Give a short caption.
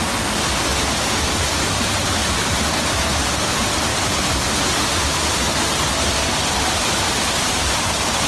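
Steady rush of water from a small waterfall spilling over rocks.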